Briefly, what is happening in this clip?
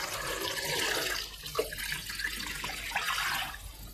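Salt brine poured from a jug into a stainless steel tray over whole gutted trout, splashing onto the fish and filling the tray.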